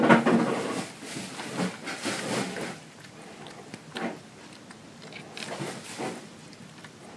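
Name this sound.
cat eating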